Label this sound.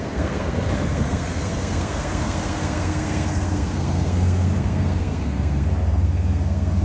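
hovercraft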